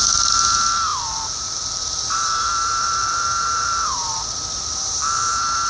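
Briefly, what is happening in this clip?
Brood X periodical cicadas (Magicicada) calling.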